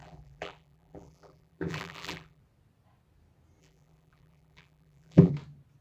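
Handling noises of an opened Celma electric drill: its plastic housing half is lifted off and laid down on a paper-covered table, with clicks and a rustle, then a sharp knock about five seconds in as the drill body is picked up.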